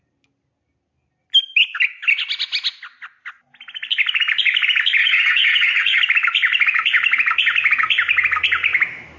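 Yellow-vented bulbul singing loudly, which the uploader takes for a female calling a male. About a second in comes a short run of separate chirps, then a long fast chattering phrase of repeated falling notes, about two a second, that stops abruptly near the end.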